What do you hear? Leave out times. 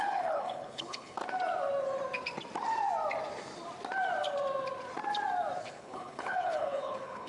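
Tennis rally between two professional women players.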